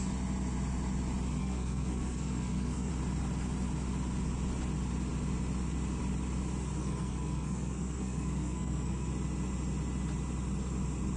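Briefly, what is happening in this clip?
An engine running steadily at idle, a low even hum, with two short sharp knocks.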